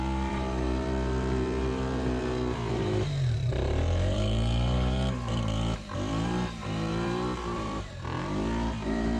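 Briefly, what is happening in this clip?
Yamaha Badger 80 quad's small single-cylinder four-stroke engine running on a test run after a no-start repair. It holds a steady speed.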